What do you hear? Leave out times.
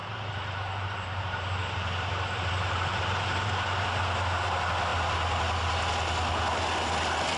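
Freight train hauled by an EMD G26C diesel-electric locomotive passing.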